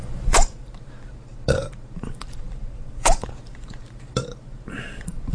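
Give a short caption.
Eating noises close to the microphone, from a person eating a shrimp burger and cheese sticks.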